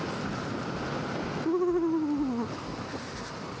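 Bajaj Pulsar NS200's single-cylinder engine running at a steady cruise, mixed with wind rush on the mount-mounted microphone. A little under two seconds in, a single long vocal hum from the rider falls slowly in pitch for about a second over the engine.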